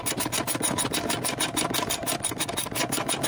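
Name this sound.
ratchet wrench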